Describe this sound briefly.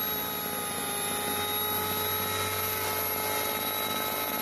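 C138 micro collective-pitch RC helicopter in flight: its electric motor and rotors make a steady high whine.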